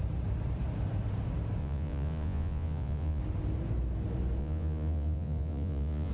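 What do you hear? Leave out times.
Car engines running at a standstill with a steady low rumble.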